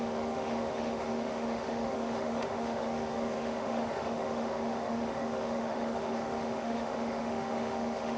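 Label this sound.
machine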